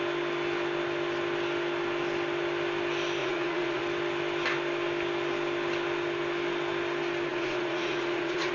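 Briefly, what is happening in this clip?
A steady hum with an even tone runs throughout, with a few short, sharp knocks.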